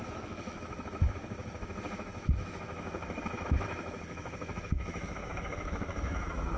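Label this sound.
helicopter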